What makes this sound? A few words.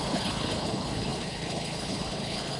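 lawn mower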